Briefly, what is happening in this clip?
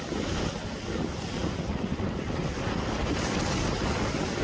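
Strong gusty wind buffeting the microphone, over storm-driven lake waves surging against and washing over a concrete seawall.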